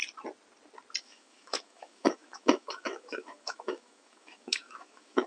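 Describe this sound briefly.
Close-miked mouth sounds of a person biting into and chewing crisp raw cucumber slices: an irregular run of wet crunches and clicks.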